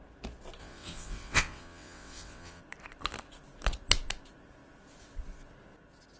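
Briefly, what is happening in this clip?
Plastic felt-tip marker pens being handled.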